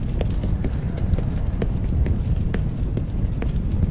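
Footsteps of several armoured guards walking away across a hard floor: irregular sharp steps with light metallic clinks from their armour and spears, over a low steady rumble.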